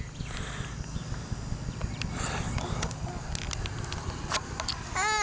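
Handling noise from a handheld camera being passed between hands: a low rumble of wind and rubbing on the microphone, with scattered clicks and knocks. About four and a half seconds in, a brief high voice.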